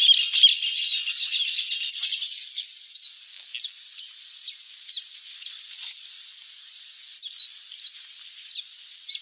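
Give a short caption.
Male chestnut seedeater singing.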